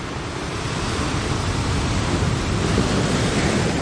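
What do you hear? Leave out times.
Wind and sea surf noise, with wind buffeting the microphone.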